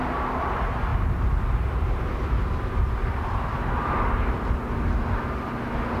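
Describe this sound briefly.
Road traffic and vehicle engines humming steadily with a low rumble.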